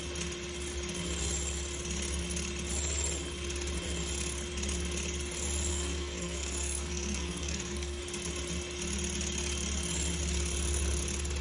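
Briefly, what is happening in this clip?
Electric hand mixer running steadily, its twin beaters whipping egg whites and sugar in a glass bowl, with a constant motor hum.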